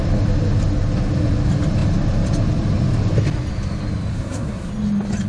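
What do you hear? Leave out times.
Twin Otter's Pratt & Whitney PT6A turboprop engine and propeller running steadily, heard from inside the cabin.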